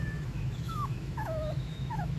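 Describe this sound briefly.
Puppies whimpering.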